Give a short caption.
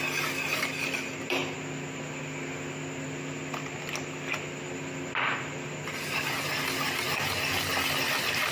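Metal wire whisk stirring milk and custard in an aluminium pot, its wires scraping against the pot in long spells with quieter pauses between. A few sharp clinks of the whisk against the pot, four in all, stand out.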